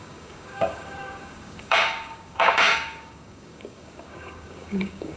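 Dishware clinking: chopsticks and a small ceramic sauce dish knock against a ceramic plate, a few sharp clinks with a brief ring, the loudest two in the middle. Then soft wet chewing of a mouthful of sushi.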